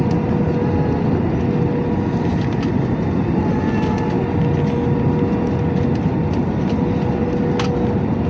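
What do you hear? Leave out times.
Steady roar inside the cabin of an Airbus A320-family airliner on final approach, its jet engines and the airflow over the extended flaps, with a steady hum running through it.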